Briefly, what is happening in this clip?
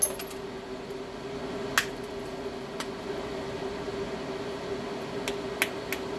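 Hammerstone striking the edge of a stone biface during knapping: sharp clicks of stone on stone at irregular intervals, some single blows and some quick runs of light taps, over a steady hum.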